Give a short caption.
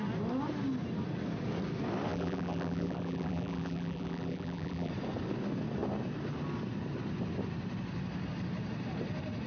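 Many motorcycle engines idling and revving at once in a large crowd of bikes, among voices.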